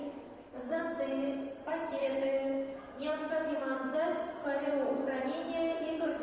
St Petersburg, Russia, Hermitage - The State Hermitage Museum
Waiting for entrance ticket
August 2011